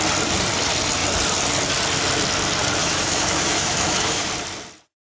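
A heavy farm machine's engine running steadily and loudly. It fades out about four and a half seconds in.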